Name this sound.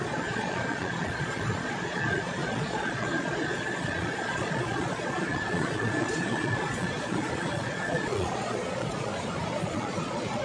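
whine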